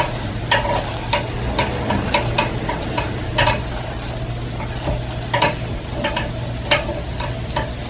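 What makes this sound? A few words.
boiling caramel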